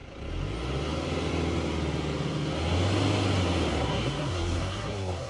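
Diesel engine of a heavily loaded Mitsubishi Colt Diesel truck revving hard under load: the revs climb about half a second in, hold high, and ease off near the end. The truck failed the steep climb and is being worked back down the grade.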